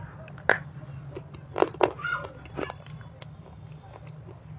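Close-miked bites and crunching into a hard white chunk sold as 'crunchy stone': four sharp cracks within the first three seconds, the loudest two about two seconds in, then softer crackling chews. A steady low hum sits underneath.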